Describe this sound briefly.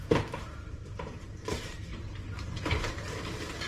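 Kitchen handling noise: scattered knocks and clinks of things being picked up and set down.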